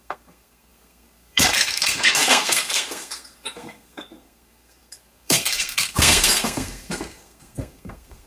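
Two crashes of breaking glass, about four seconds apart. Each is a sudden smash followed by a second or so of clattering and clinking pieces, and the second has a heavier low thud in it.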